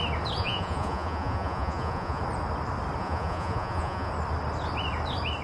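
Outdoor wetland ambience: a small bird gives quick runs of sharp chirps twice, near the start and again about four and a half seconds in, over a thin steady high tone and an even background hiss.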